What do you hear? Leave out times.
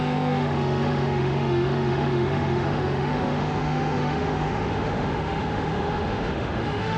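Dirt late model race car's V8 engine heard from inside the cockpit while lapping a dirt oval. The engine note climbs and holds under throttle, dips sharply as the driver lifts, and swells again several times.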